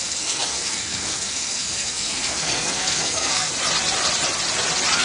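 Steady hissing noise of a railway coach factory workshop. Faint thin machine tones come in during the second half.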